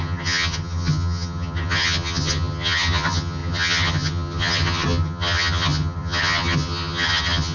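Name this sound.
ratchet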